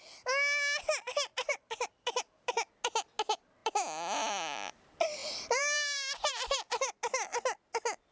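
A boy imitating a baby crying with his voice: long pitched wails about half a second and six seconds in, a rough screeching cry that falls in pitch around four seconds in, and runs of short choppy sobbing bursts between them.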